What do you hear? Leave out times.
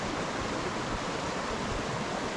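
Light rain hiss with a few sharp drip ticks.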